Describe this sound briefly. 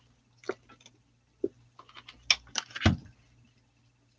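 Hands handling ribbon and crinkled paper while gluing them onto a decoration with a hot glue gun: scattered rustles, taps and clicks.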